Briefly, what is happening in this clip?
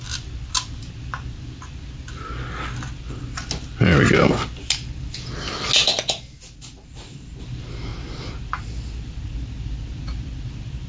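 Spring-loaded desoldering pump (solder sucker) being handled and cocked, with clicks.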